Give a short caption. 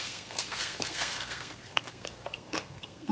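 Close-miked chewing of a toasted cheesesteak sub.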